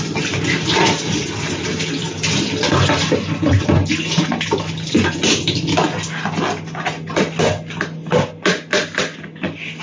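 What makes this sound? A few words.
water tap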